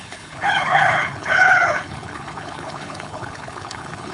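A rooster crowing once, a two-part call lasting about a second and a half that starts just over half a second in.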